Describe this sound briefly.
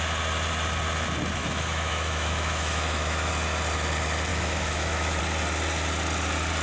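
Steyr 8100 tractor's turbocharged diesel engine running steadily, pulling a mounted plough.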